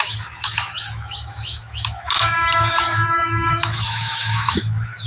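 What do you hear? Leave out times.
Birds chirping in quick, short notes.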